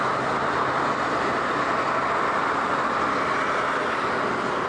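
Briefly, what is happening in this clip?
Boeing 747-200's four jet engines during the landing roll.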